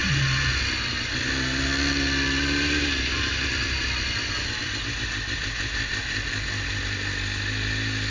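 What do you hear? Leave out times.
Suzuki GSX-R750's inline-four engine at low revs as the motorcycle rides slowly, its pitch rising and falling several times with throttle and gear changes.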